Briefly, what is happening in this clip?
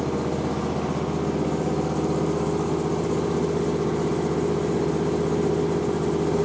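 An engine idling steadily.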